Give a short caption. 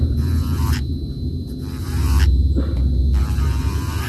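Electric nail file (e-file) running.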